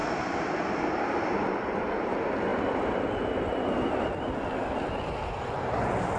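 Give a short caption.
Jet engines of twin-engine wide-body airliners on landing approach, a steady loud roar.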